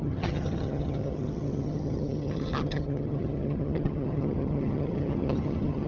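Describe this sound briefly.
Boat engine running steadily, a low rumble.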